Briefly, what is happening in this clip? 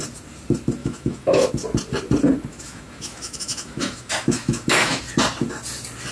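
Colour marker tip scratching on paper in short strokes as a drawing is coloured in, with light ticks and a few louder bumps from handling.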